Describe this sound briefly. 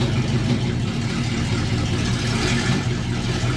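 Old truck's engine running and being revved while it is put through the gears, checked for a knock that the owners fear is a broken connecting rod.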